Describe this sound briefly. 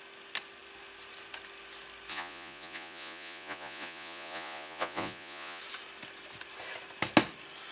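Scattered light clicks and taps of small screws, a screwdriver and sheet-metal plates being handled while small bolts are fitted to the LCD panel's metal backplate.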